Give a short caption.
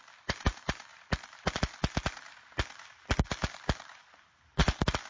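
A string of firecrackers going off in rapid, uneven runs of sharp cracks, with a few short gaps.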